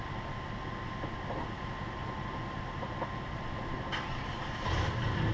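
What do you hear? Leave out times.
Motor vehicle engine idling.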